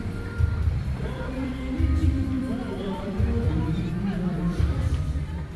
Beitou - Public activities singing performances